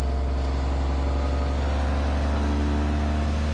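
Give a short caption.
Inside the cab of a 2000 Freightliner FLD 112 semi at highway speed: the Cummins ISM inline-six diesel drones steadily under road and tyre noise.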